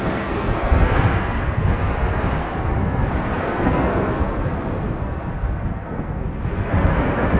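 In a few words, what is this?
waves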